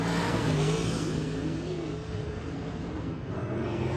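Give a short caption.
Dirt-track race car engine at full throttle on a timed qualifying lap.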